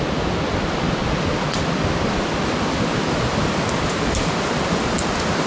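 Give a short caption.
Wood fire crackling in a metal fire bowl.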